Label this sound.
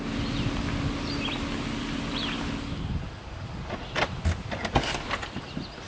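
ambience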